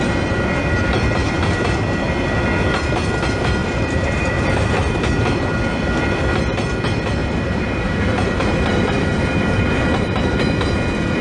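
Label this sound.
freight train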